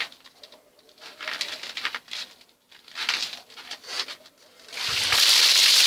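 A bucket of ice-cold water poured over a person's body: a loud splashing rush that starts about five seconds in, after a few short, faint rustling bursts.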